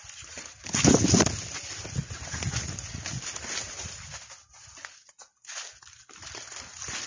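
Footsteps and rustling of dry leaves and plant litter underfoot while walking between plantain plants, with a louder burst of noise about half a second in.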